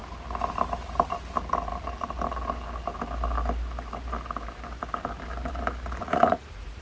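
Water poured in a thin stream into a glass teapot over loose tea leaves, splashing and bubbling with a steady ringing pitch from the glass; the pour stops suddenly near the end.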